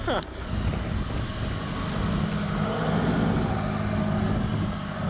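Holden Trailblazer 4WD's turbo-diesel engine running under load as it crawls slowly over a rutted dirt track, its note rising briefly about two and a half seconds in.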